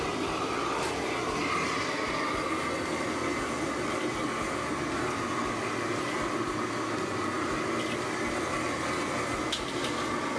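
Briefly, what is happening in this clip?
Commercial gas wok burner running at full flame: a loud, steady rushing noise, with a few faint clicks over it.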